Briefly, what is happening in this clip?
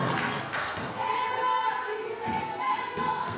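A basketball bouncing on a hardwood gym floor during live play, with players and people courtside calling out. Everything echoes in a large sports hall.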